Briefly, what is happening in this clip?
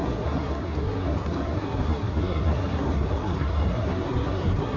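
Hong Kong MTR M-train heard from inside a passenger car while running between stations: a steady rumble of wheels on rail.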